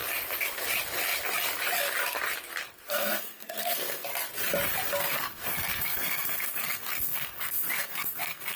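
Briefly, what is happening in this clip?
Coins rattling and clanking inside a tin-can coin bank as it is shaken upside down, with coins spilling out onto a pile of coins. The rattling comes in bouts with a few brief pauses.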